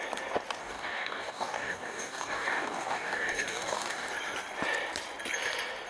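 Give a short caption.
Footsteps through forest undergrowth, with scattered twigs snapping.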